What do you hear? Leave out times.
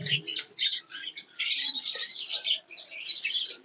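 A flock of budgerigars chirping and chattering, a fairly faint, continuous stream of quick, overlapping high chirps.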